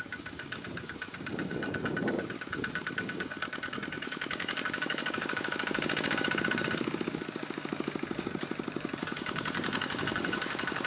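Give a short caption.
Single-cylinder diesel engine of a two-wheel walking tractor chugging under load as it hauls its trailer through deep mud.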